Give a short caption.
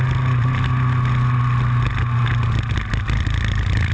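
Yamaha FJR motorcycle's inline-four engine running under changing throttle, its note stepping up and down, heard through a GoPro on the front fairing. A rapid clicking runs through it from the camera mount, which is not secure enough on the fairing.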